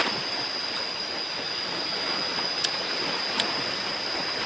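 Steady rush of a flowing river with a constant high-pitched whine over it. Just after the start, a short, sharp splash as a thrown cast net lands on the water, then two light clicks as the net is handled and drawn back in.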